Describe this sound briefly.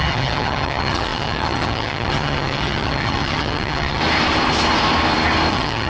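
Southern 630, a 2-8-0 steam locomotive, approaching with its passenger train in a steady rushing roar.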